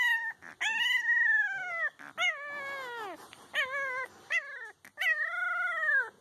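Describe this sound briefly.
Young puppy howling.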